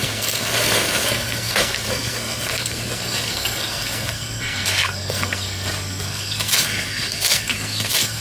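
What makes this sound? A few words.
knocking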